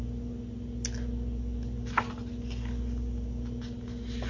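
Book pages being turned by hand: a few short paper flicks and clicks, about a second in, a little after two seconds and near the end, over a steady low hum.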